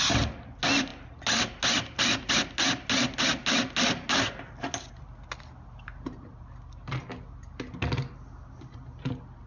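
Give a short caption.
Power drill spinning a 1-1/8 inch hole saw into the metal skin of an insulated metal panel.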